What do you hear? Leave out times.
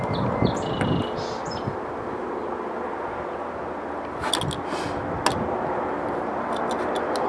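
Utility knife cutting through the plastic bed-rail cover over a pickup's stake pocket, with a few sharp clicks as the blade works through.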